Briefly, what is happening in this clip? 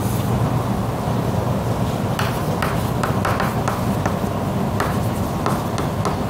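Chalk writing on a chalkboard: a run of faint, sharp, irregular taps as each stroke hits the board.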